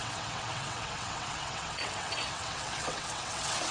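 Guar beans and peas sizzling in oil in an open aluminium pressure cooker as a steel spoon stirs them. A sharp clink of the spoon against the pot comes about two seconds in, with a lighter one just after, and scraping strokes near the end.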